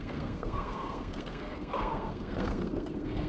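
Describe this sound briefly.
Mountain bike riding down a dirt trail: steady wind and tyre noise on a bike-mounted or body-worn microphone, with a few sharp knocks as it goes over bumps.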